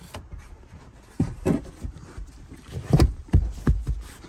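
Carpeted floor cover panel being pushed and knocked into place over the auxiliary battery compartment: a handful of dull thumps and knocks, the loudest a little past three seconds in, with handling rustle between.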